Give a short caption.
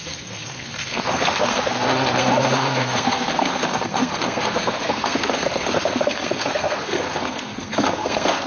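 Water from a garden hose pouring and splashing into a plastic bucket while hands swish and rub rubber engine drive belts in it, rinsing them clean. It swells and fades in stretches.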